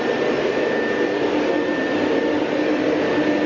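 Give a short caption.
Canister vacuum cleaner running steadily, a constant motor drone with a steady whine.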